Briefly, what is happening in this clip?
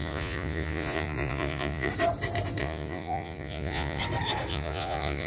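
A dog panting with its mouth open, a run of quick faint breaths, over a steady high-pitched drone.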